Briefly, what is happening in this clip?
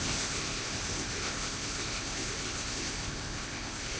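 WashTec SoftCare2Pro rollover car wash in its wash cycle: a steady rushing of water spray and washing.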